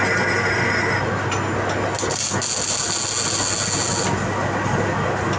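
Manual metal lathe running with a steady machine drone. A high hissing cutting noise from the tool on the metal workpiece comes in about one and a half seconds in and stops about two seconds later.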